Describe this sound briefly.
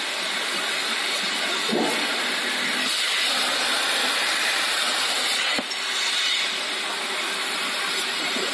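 CNC plasma cutter's arc hissing continuously as the torch cuts 0.6 mm metal sheet.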